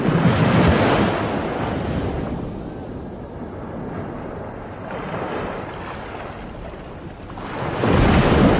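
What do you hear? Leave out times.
Surf washing onto a shore, swelling and fading in several surges, with wind on the microphone.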